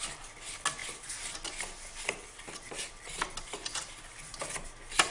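Plastic clicking and rubbing as the drive assembly of a Clack WS1 water softener valve is unscrewed by hand from the valve body: a string of irregular light clicks.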